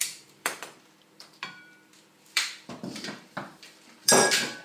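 Ceramic bowls and kitchen utensils knocked and set down on a table: about six separate knocks and clinks, a couple ringing briefly, the loudest about four seconds in.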